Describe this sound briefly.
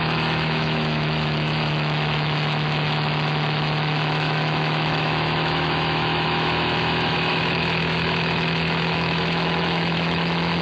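BMW R1200RT's flat-twin boxer engine pulling the bike along a winding road, heard over a steady rush of wind and road noise.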